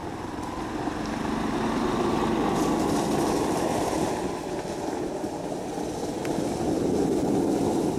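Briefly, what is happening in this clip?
Golf cart driving hard on a gravel driveway, its running noise and tyres on loose gravel in a steady rumble that swells and fades as it comes close and pulls away, several times over.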